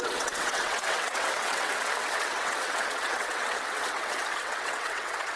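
Audience applauding, a dense round of clapping that eases slightly near the end.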